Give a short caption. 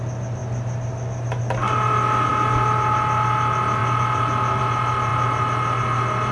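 Cricut Maker cutting machine's motors running.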